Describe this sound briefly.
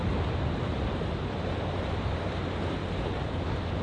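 Atlantic Ocean waves washing among coastal rocks, a continuous rushing surf with no single break standing out.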